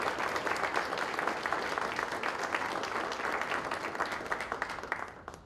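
A roomful of people applauding, steady dense clapping that fades out near the end.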